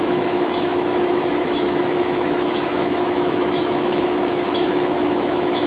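Room tone: a steady low hiss with a faint constant hum, and no distinct sounds.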